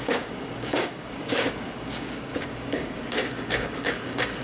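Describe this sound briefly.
Chef's knife dicing jalapeño strips on a thin plastic cutting mat.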